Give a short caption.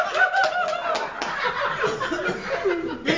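Laughter from several people at once, the speaker laughing loudly among a small audience.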